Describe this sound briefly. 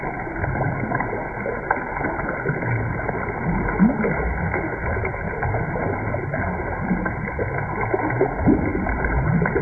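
Small submersible fountain pump in a tub of water, its jets splashing steadily back onto the water surface.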